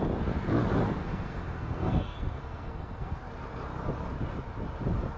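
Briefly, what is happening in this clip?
A motorcycle engine running and revving.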